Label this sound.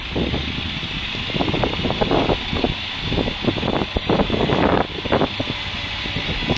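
truck engine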